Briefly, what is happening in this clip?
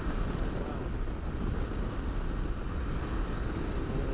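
Steady wind rush and road noise with the drone of a Royal Enfield Himalayan motorcycle cruising at highway speed, heard from the saddle, heaviest in the low end.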